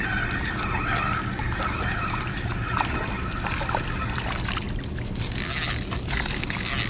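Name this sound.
fishing reel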